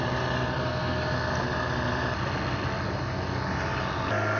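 Evinrude outboard motor running steadily, pushing a jon boat along. A little past four seconds in, its note shifts slightly.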